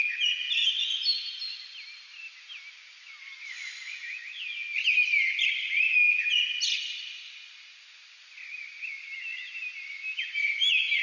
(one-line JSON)
{"title": "Barcelona, España - (...) Dawn at home", "date": "2012-06-10 06:00:00", "description": "Dawn at home.\nRecorder: AETA - MIXY\nMicrophones: Primo EM172\n| Mikel R. Nieto | 2012", "latitude": "41.41", "longitude": "2.16", "altitude": "87", "timezone": "Europe/Madrid"}